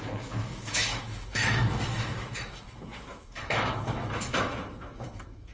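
Several sudden thumps, the loudest about one and a half seconds in.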